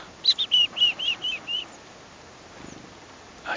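Black-capped chickadee giving its chick-a-dee call about half a second in: one higher opening note, then a quick run of about seven short, evenly spaced dee notes.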